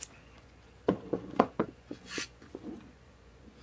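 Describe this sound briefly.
A painted recipe card box with metal hinges and corners being handled on a table: sharp knocks and clicks as it is picked up, turned over and its lid swung open.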